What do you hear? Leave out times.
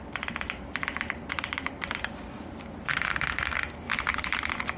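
Typing on a Spark67 R3 mechanical keyboard, fitted with lubed Opblack switches on a POM plate and XMI Cadet keycaps. The keystrokes come in quick runs with short pauses.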